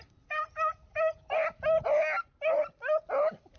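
Beagle baying in a steady run of short, pitched yelps, about two or three a second, starting about half a second in. It is the cry of a hound trailing rabbit scent.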